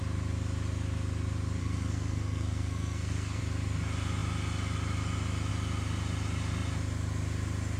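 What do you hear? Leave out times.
A steady low engine drone, like an idling engine, holds unchanged throughout.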